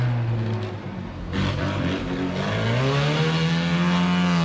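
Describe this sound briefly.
Historic racing car engines climbing a hill course under hard acceleration. The pitch rises through each gear and drops at each shift.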